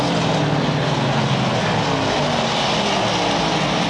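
A pack of NASCAR Cup Series stock cars with V8 engines running at racing speed, several engine notes layered together, their pitch sliding slowly down over the few seconds.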